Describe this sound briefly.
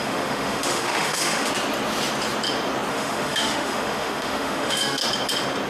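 Hand handling of the metal discharge cap and fittings on a hydraulic diaphragm metering pump head: light rubbing and scraping with a few short clicks and taps over a steady background hiss.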